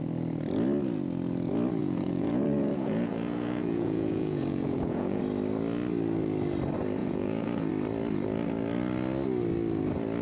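A 190cc pit bike's engine revs hard. Its pitch climbs and drops about once a second at first, then runs more steadily with a long climb near the end as the bike comes up into a wheelie.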